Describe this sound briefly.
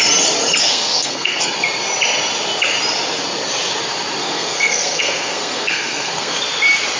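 Outdoor ambience: a steady low background hum.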